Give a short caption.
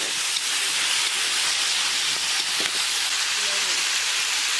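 Raw mango pieces frying in hot oil in a wok: a steady, loud sizzle.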